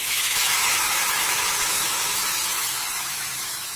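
Loud hiss and sizzle of chicken curry poured into hot gingelly oil with fried shallots and mustard seeds in a kadai. The hiss starts suddenly and slowly fades, with a couple of clinks near the end.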